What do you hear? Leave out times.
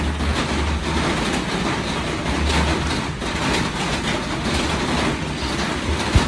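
Steady rain, an even hiss of drops, with a low rumble that comes and goes underneath.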